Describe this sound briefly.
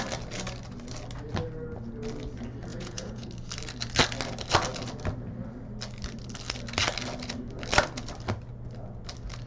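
Trading cards being flipped through and shuffled by hand, with pack wrappers crinkling: a run of irregular sharp clicks and rustles over a steady low hum.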